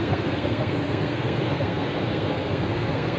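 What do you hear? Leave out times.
Steady rushing of white water pouring over a rocky river cascade.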